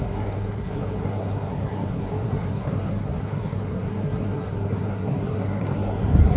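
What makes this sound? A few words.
generator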